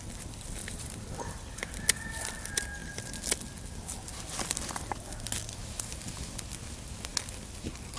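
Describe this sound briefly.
Wood fire crackling and popping under a grill grate, scattered sharp snaps through the whole stretch.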